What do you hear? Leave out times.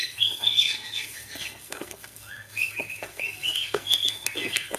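A utensil scraping and knocking in a plastic basin of thick homemade soap paste.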